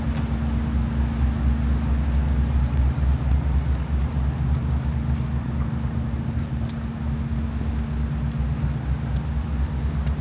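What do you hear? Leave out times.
Strong wind buffeting the microphone in a gusty low rumble, with a steady low hum underneath.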